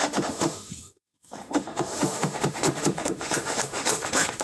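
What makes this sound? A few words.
chisel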